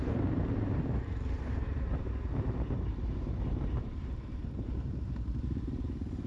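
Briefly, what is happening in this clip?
Motorcycle engine running steadily while riding, heard from the bike itself, with wind and road noise underneath. The engine note dips briefly a few times.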